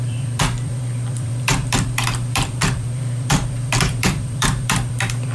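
Typing on a computer keyboard: two isolated key clicks, then a quick irregular run of clicks from about one and a half seconds in, over a steady low hum.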